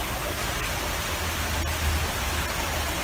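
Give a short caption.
Steady rushing outdoor noise.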